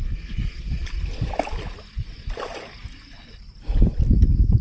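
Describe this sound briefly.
Water sloshing and gurgling.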